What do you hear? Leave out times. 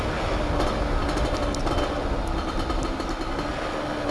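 Yamaha F1ZR's small two-stroke single-cylinder engine running steadily under way, with road and wind noise rumbling on the microphone. The overall level eases off gradually as the bike slows.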